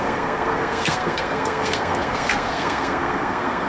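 Steady background hiss with a few faint, short clicks and taps from handling, mostly between one and two and a half seconds in.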